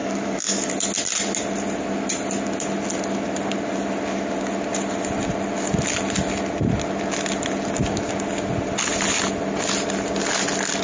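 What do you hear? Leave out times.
Burger wrapping paper crinkling and rustling as it is folded around a sandwich by hand, in scattered crackles.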